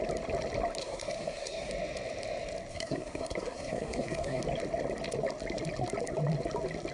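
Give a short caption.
Underwater noise picked up through a dive camera's housing: a steady, muffled rush of water with many faint clicks over it.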